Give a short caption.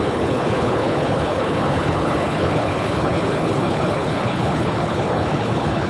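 Jet engines of a Boeing 767 airliner at low taxi power: a steady, loud rush with a thin high whine over it.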